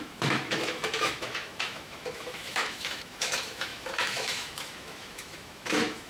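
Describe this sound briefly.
Plastic clicks and knocks as a Zebra desktop thermal label printer is opened, the label web threaded through it and the lid shut, ending in one loud snap of the lid closing.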